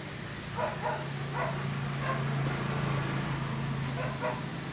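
A dog barking, about six short barks spread across a few seconds, over a steady low hum that stops near the end.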